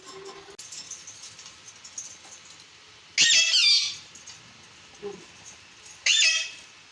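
A parakeet calling twice: two short, loud, shrill screeches about three seconds apart.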